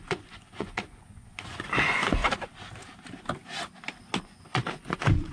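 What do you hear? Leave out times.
Plastic door-sill trim plate of a car interior being pried up and lifted out by hand: irregular clusters of clicks, snaps and rattles as its clips let go and the panel is worked free.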